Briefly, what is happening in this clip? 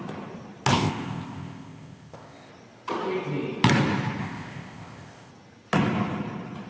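Basketball impacts during a shooting drill: the ball striking the rim, bouncing on the gym floor and being caught off a pass. About six sharp thuds, irregularly spaced, each ringing out in a long gym echo.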